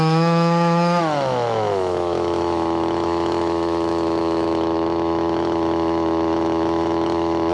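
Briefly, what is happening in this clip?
Ported Homdox two-stroke chainsaw with its muffler baffle removed, running at full throttle in a cut.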